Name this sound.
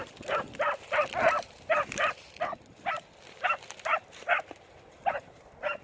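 dog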